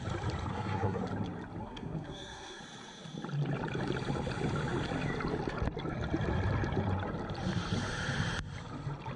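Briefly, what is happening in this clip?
Scuba diver's breathing heard underwater through the camera housing.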